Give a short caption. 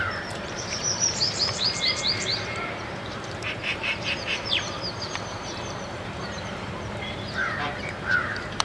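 Birds calling.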